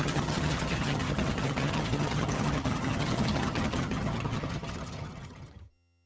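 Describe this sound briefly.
Front-loading washing machine running with an unbalanced load of roosters in its drum, shaking and tipping over with a loud, rapid banging and rattling clatter.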